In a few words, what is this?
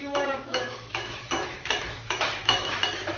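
spoon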